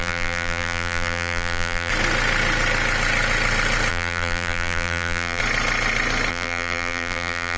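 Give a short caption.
Engine with an exposed flywheel, just started and running steadily with a steady high whine.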